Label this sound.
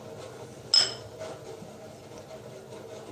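dish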